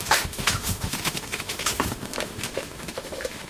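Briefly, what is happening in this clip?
Handling noise from a hand car wash: a wash bucket being moved and a soapy wash mitt worked in it and on the car, heard as a run of irregular knocks, taps and wet splashes.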